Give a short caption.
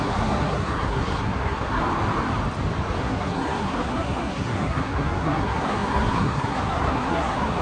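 Road traffic.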